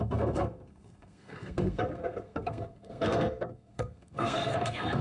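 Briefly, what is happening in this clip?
Basin wrench tightening a tap's supply nut: metallic clicking and rattling as the tool is turned and reset on the nut, in about four short bouts.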